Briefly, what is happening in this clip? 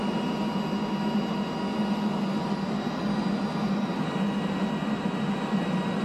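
Ampex 2-inch quadruplex videotape recorder running in playback: a steady machine noise with a whine of several high, steady tones.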